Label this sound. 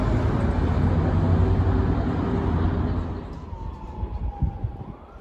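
siren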